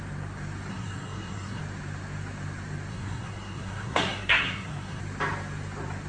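A snooker shot over a steady low hum: about four seconds in, the cue tip clicks on the cue ball, a moment later a louder click as the cue ball strikes the black, then just under a second after that a softer knock as the black drops into the corner pocket.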